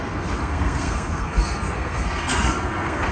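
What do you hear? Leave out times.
Interior of an R46 subway car running out of an elevated station: steady rumble of wheels and running gear on the track, with a few sharp clicks over the rail.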